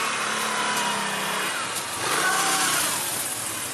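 Can-Am Outlander 800 ATV's V-twin engine running at a distance, its revs rising about two seconds in as it pushes through deep snow toward the camera.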